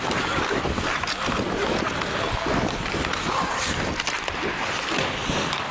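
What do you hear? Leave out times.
Hockey skate blades scraping and carving the ice in repeated strides, with scattered sharp clicks and knocks of sticks and puck.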